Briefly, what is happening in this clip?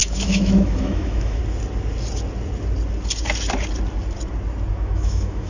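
Leaves and stems of lemon balm rustling and crackling in short scattered bursts as the plant is picked by hand, over a steady low rumble on the microphone.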